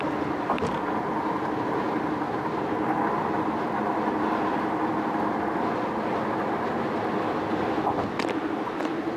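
Steady road and engine noise of a car cruising at highway speed, heard from inside the cabin: an even hum with a few short knocks, the loudest near the end.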